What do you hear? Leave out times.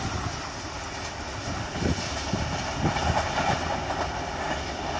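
A passenger train's coaches running away down the track after passing.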